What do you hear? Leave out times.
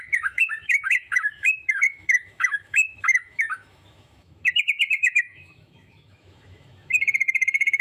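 Yellow-vented bulbul calling.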